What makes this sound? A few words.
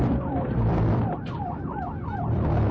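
police siren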